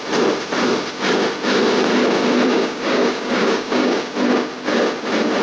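Fishing reel being cranked against a heavy fish, a rasping whir that swells and fades about three times a second.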